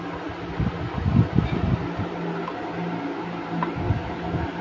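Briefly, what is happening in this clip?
Yellow spatula stirring and scraping a cocoa and coffee mixture in a glass bowl, with soft knocks now and then.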